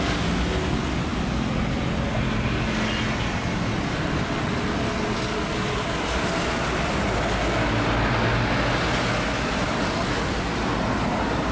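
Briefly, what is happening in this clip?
Jet engines of an Airbus A330 widebody airliner at takeoff thrust as it climbs away.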